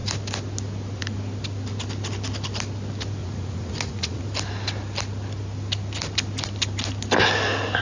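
Scissors snipping close to the microphone: scattered sharp snips that come faster a little before seven seconds in, followed by a brief breathy rush. A steady low hum runs underneath.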